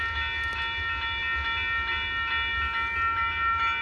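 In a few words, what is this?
crossing bell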